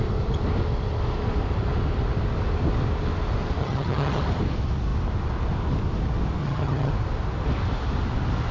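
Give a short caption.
Heavy rain with strong wind buffeting the microphone in a steady, loud rush. Motor vehicles pass on the road.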